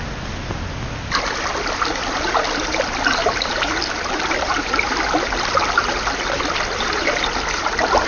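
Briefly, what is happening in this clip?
Small woodland brook running over rocks close to the microphone.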